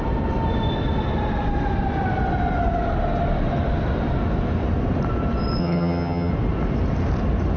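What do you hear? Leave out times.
Electric train running: a steady low rumble with a motor whine that holds.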